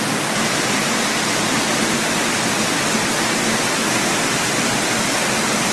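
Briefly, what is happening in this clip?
Waterfall: white water pouring over and between rocks in a steady, unbroken rush of noise.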